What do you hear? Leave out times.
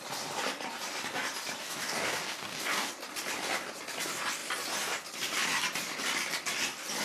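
Ice crampons crunching and scraping on ice underfoot in irregular steps.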